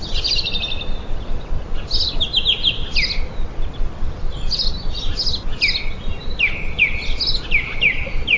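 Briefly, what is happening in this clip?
Small songbirds chirping and twittering without pause.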